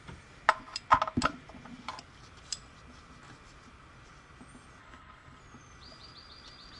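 A few sharp clicks and knocks of hands and a tool working on parts in a car's engine bay, bunched together between about a half and two seconds in, then near silence.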